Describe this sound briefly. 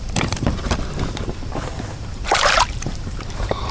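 Hooked largemouth bass splashing at the water's surface as it is reeled in to the boat.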